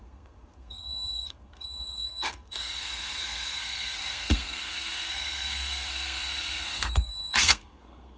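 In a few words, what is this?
power drill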